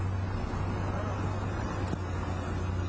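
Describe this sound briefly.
Steady low hum under a constant rushing noise, unchanging throughout.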